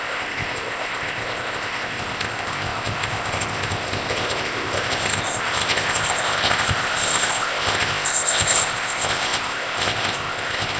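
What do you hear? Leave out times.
Model freight train rolling around the layout track: a steady rumble with quick clicking from the wheels.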